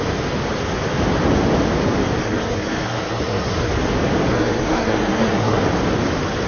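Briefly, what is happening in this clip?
Thunderstorm ambience.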